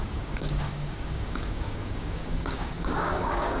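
About five sharp, irregularly spaced clicks of a computer pointing device as the drawing app's tools are used, with a short soft hiss shortly before the end.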